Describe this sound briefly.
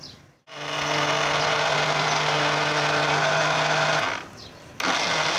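Electric blender grinding browned onions, tomatoes, ginger-garlic paste and green chillies into a wet masala paste.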